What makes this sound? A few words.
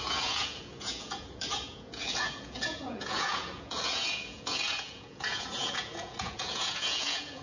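pot scraping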